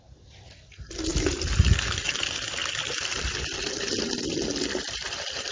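Water running steadily into a plastic basin, filling it; the flow starts about a second in and cuts off suddenly near the end, with a brief low bump about one and a half seconds in.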